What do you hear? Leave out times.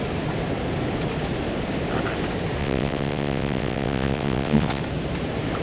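Steady rush of a fast-flowing river.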